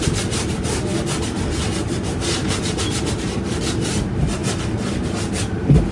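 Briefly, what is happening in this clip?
Stiff bristle brush scrubbing acrylic paint onto a stretched canvas in quick back-and-forth strokes, in two spells with a pause between, and a couple of sharp knocks against the canvas.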